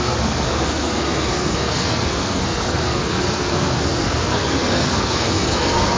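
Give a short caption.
Steady rushing and splashing of running water from a children's water-play table, where a fountain jet keeps a ball floating, with faint distant voices.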